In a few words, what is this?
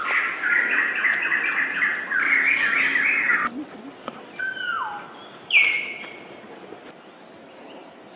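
animal calls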